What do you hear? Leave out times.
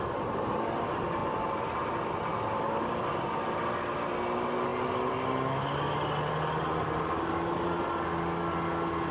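Vintage two-stroke snowmobile engines running at cruising speed across the snow, the engine note steady but dipping and shifting pitch a few times as the throttle changes.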